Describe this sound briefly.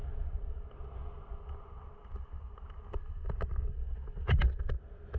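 Mountain bike ridden over a dirt and gravel trail: a continuous low rumble of wind and tyre noise on the bike-mounted camera's microphone, with sharp knocks and rattles now and then as the bike hits bumps.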